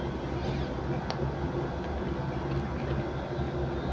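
Steady background hum and hiss of room noise, with a single faint click about a second in.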